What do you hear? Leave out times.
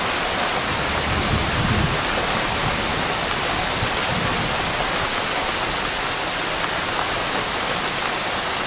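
Thunderstorm: steady heavy rain hissing, with thunder rumbling.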